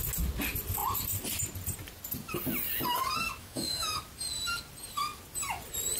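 Cairn terrier whimpering: a run of faint, short, high whines, the excited whining of a dog that thinks it is being taken out.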